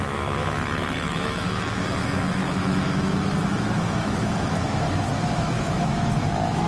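Street traffic: a steady low engine rumble from passing vehicles, with a higher engine note coming up in the last couple of seconds.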